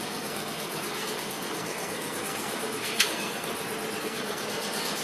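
Steady mechanical hum of workshop machinery, with one sharp click a little over two and a half seconds in.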